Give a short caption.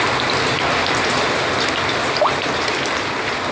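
Steady rain falling on leaves.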